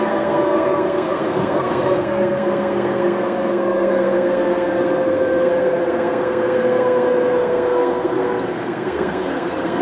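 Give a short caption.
New Flyer D40LF diesel city bus heard from inside while driving at speed.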